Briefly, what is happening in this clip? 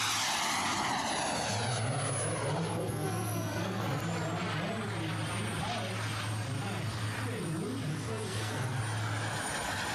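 Gas turbine of a 1/5-scale BVM F-16 model jet.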